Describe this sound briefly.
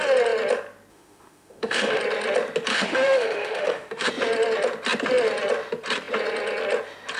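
Rotary telephone dial being turned and let go digit after digit, each return a quick run of clicks with a whir.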